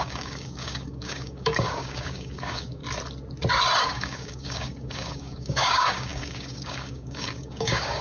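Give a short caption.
A spoon stirring egg noodles through a thick cream-of-mushroom sauce in a stainless steel pot.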